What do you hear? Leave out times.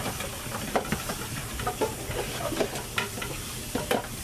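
Tap water running steadily into a kitchen sink while dishes are washed, with irregular clinks and knocks of a metal bowl and plastic bowls against the sink.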